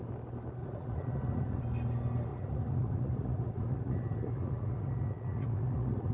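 Ship's machinery running with a steady low hum while the vessel's mooring lines are heaved in alongside the berth, with a few faint clicks about a half and one and a half seconds in.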